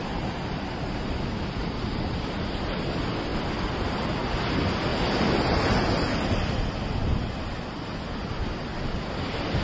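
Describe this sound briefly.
Sea waves breaking in the surf: a steady rushing wash that swells and eases now and then, with wind buffeting the microphone.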